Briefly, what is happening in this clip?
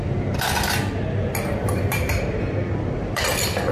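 Small ceramic bowls clinking and knocking against each other and the blender jug as dressing ingredients are tipped in and the empty bowls are stacked. A few separate clinks.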